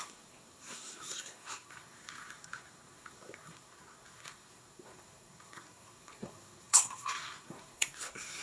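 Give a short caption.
Close-up chewing of a raw cucumber topped with miso, with scattered crisp crunches as it is bitten down.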